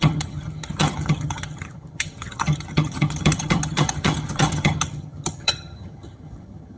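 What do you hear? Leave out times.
Silicone spatula stirring thick sweet potato banana batter in a glass mixing bowl: rapid, irregular clicks and taps as the spatula knocks against the glass.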